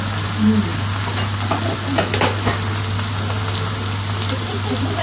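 Food frying on a teppanyaki iron griddle, a steady sizzle, with one sharp click about halfway through.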